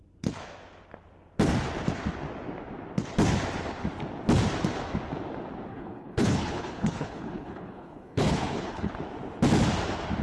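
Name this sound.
fireworks cake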